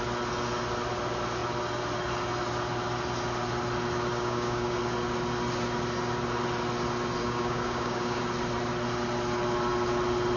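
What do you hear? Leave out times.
Large electric shop fans running with a steady hum and a few steady droning tones.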